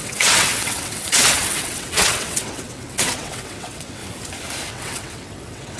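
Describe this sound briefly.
A series of sharp chopping blows.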